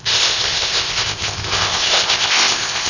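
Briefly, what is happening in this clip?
Tissue paper wrapping crinkling and rustling as a bundle of jewelry is lifted out of a cardboard box and unwrapped.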